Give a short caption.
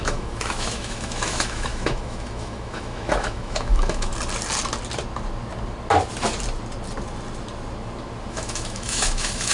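Foil trading-card pack wrappers crinkling and tearing in three stretches as packs are opened.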